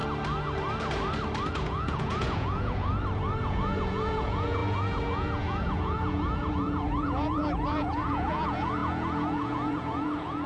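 Police car sirens in a rapid yelp, each rising wail repeating about two to three times a second. A second siren sounds out of step with the first from about seven and a half seconds in.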